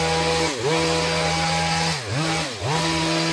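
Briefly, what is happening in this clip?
Petrol hedge trimmer's engine running at high revs while trimming a hedge.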